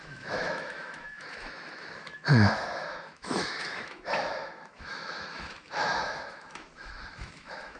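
A rider breathing hard and panting, with heavy exhales every second or so. The loudest, about two and a half seconds in, is a voiced groaning sigh that falls in pitch.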